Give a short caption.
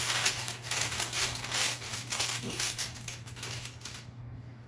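Parchment paper crinkling and oven mitts rustling as a hot sourdough loaf is lifted out of a cast-iron Dutch oven by its paper sling, in irregular crackly stretches, over a steady low hum.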